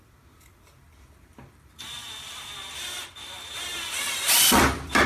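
Cordless drill driver driving a screw into a timber batten: the motor runs steadily with a high whine for a couple of seconds, drops in pitch, and ends in two loud knocks about four and a half seconds in.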